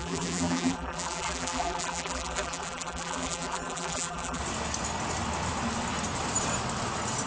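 Dogs milling about, heard faintly: a short, low dog whimper about half a second in over a quiet, steady outdoor background.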